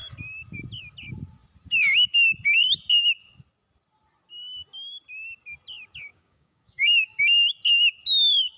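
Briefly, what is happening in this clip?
Oriental magpie-robin singing.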